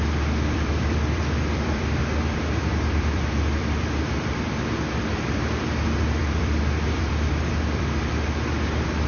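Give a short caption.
Steady low diesel hum of a stationary passenger train, its engines idling at the platform.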